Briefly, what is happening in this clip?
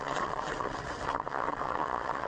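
Steady rumble of a bicycle rolling over a dirt trail, picked up through a handlebar-mounted camera, with small knocks from the bumps and wind on the microphone.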